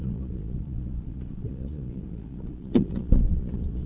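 Car door opening: a sharp latch click about three seconds in, then a second knock a moment later, over a steady low rumble.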